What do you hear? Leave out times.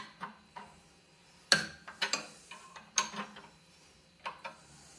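Wrench turning the screw of a bearing puller in short strokes, giving about a dozen irregular sharp metal clicks and clinks as it reseats on the hex. The puller is drawing the top spindle bearing off a Powermatic drill press.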